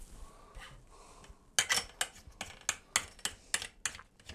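A run of sharp, irregular clicks and taps, about three a second, starting nearly two seconds in: hands working the camera set-up to raise the view.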